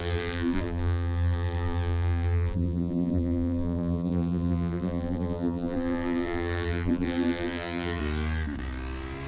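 Kawasaki Z400's parallel-twin engine through a Hotbodies MGP slip-on exhaust, accelerating up through the gears. The engine pitch climbs in long sweeps, with quick drops at the upshifts about a half, two and a half and seven seconds in. It eases off the throttle near the end.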